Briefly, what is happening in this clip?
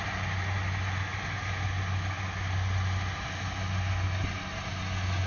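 Rice combine harvester's engine running with a steady low hum.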